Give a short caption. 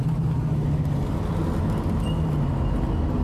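Car engine running under load, heard from inside the cabin, its pitch dropping and rising a few times as the car slows and speeds up through bends.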